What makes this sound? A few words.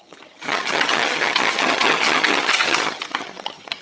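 crinkling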